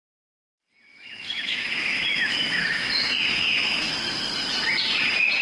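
Nature ambience fading in about half a second in: several birds chirping and singing over a steady background hiss, with a constant high insect tone.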